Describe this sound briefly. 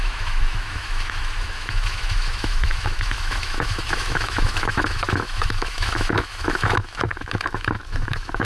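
Waterfall water falling and spraying close to the camera.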